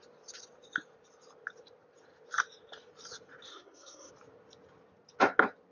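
Fingers digging green Play-Doh out of a plastic Play-Doh tub: faint scrapes and light clicks of the tub, with two sharper knocks close together near the end.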